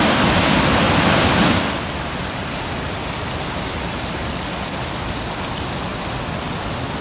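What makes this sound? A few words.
stream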